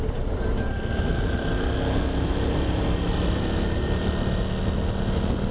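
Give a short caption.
Motorcycle engine running steadily at highway cruising speed, with wind noise rushing over the handlebar-mounted camera's microphone.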